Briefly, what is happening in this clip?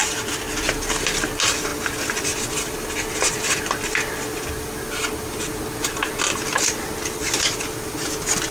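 A sheet of origami paper crinkling and crackling as it is folded and creased by hand: irregular sharp crackles, a few much louder than the rest.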